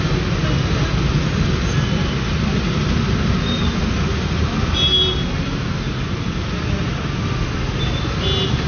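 Steady street noise of traffic on a road bridge over fast-flowing floodwater, with a few brief faint high tones about five seconds in and again near the end.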